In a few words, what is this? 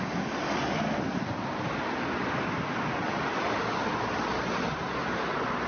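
traffic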